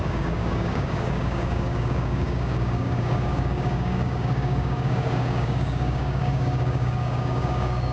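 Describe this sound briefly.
NJ Transit commuter train of double-deck coaches rolling past close by, its wheels rumbling steadily on the rails.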